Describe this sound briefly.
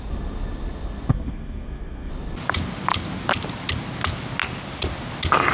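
Stone pestle pounding ginger and garlic in a stone mortar.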